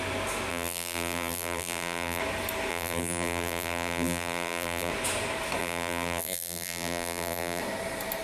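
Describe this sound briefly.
Steady hum of a fiber laser marking machine.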